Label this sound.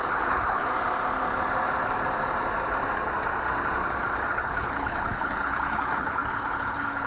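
truck engine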